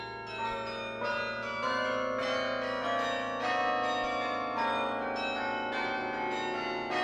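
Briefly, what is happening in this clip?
The Laura Spelman Rockefeller Memorial Carillon being played from its baton clavier.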